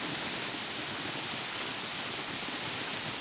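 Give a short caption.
Steady rain falling on the forest's trees and leaf litter.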